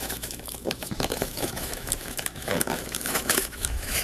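Cardboard shipping box being pried and torn open by hand: a dense run of crackles, creaks and tearing of cardboard.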